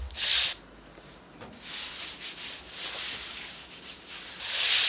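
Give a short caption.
Bare palms rubbing and smoothing a sheet of washi paper laid over a carved woodblock, a dry hissing rustle that transfers the printed pattern to the paper.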